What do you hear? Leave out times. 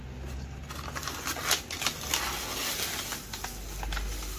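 A sheet of paper rustling and crinkling as a hand lifts and folds it back inside a plastic box. Before that come a few light clicks and taps.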